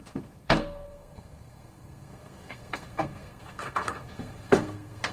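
A plastic-tanked car radiator knocking and clicking against the core support and surrounding parts as it is lowered and wiggled into place: one sharp knock with a short ring about a second in, then a run of lighter clicks and knocks, the loudest near the end.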